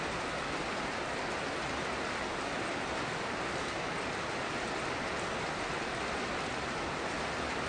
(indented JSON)
{
  "title": "Herserange, France - Rain symphony - II - Largo ma non troppo",
  "date": "2019-02-10 13:50:00",
  "description": "This is a one hour sound of the rain onto the gigantic roofs of an abandoned factory. This warehouse is the Herserange wire drawing plant, located in Lorraine, France. It has been in a state of abandonment for 20 years. In 1965, Longwy area was the lifeblood of 26,000 steelmakers. Today, absolutely everything is dead. Areas are devastated, gloomy and morbid.\nFortunately, I had the opportunity to make a poetic visit, since I had the rare and precious opportunity to record the rain in all its forms. The gigantic hangar offers a very large subject, with many roof waterproofing defects.\nI made two albums of this place : a one-hour continuity of rain sound (the concerto) and a one-hour compilation of various rain sounds (the symphony). Here is the sound of the symphony.\nII - Largo ma non troppo",
  "latitude": "49.52",
  "longitude": "5.81",
  "altitude": "274",
  "timezone": "GMT+1"
}